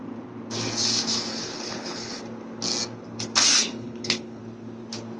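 Hand drill cutting into the aluminium engine block, drilling out a stripped bolt hole for a HeliCoil: one run of about two seconds, then several short bursts on and off the trigger. A low steady hum runs underneath.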